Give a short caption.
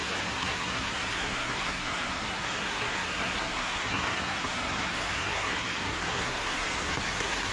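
Steady rain pouring down, an even hiss.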